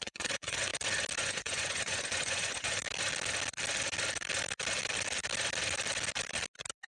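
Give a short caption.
Supercharged engine of a stage 1 tuned 2016 Audi S4 with an aftermarket intake, recorded from under the engine and cleaned up with noise reduction.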